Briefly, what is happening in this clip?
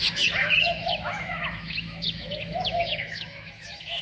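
A dense chorus of small birds chirping and twittering.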